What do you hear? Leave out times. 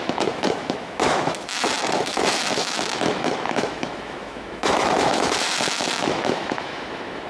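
Diamond Fireworks Imperial 142-shot barrage cake firing: a fast, irregular run of shot launches and aerial bursts.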